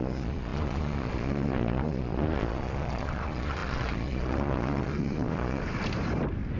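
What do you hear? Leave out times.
Wind rushing loudly over an action camera's microphone as a downhill mountain bike runs fast down a dirt trail, with tyres on dirt and frequent knocks and rattles from the bike over bumps.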